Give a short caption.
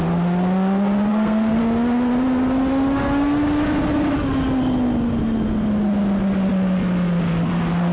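Legend race car's four-cylinder Yamaha motorcycle engine at racing speed, heard loud from on board.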